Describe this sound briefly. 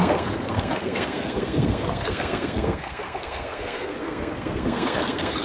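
Sea water lapping and sloshing against concrete breakwater blocks, an irregular wash of water noise.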